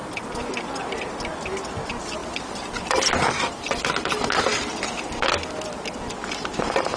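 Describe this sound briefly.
Vintage wind-up mantle clock ticking quickly and steadily.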